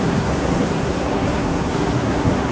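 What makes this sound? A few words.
ocean waves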